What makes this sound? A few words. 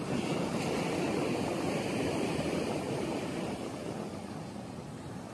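ocean surf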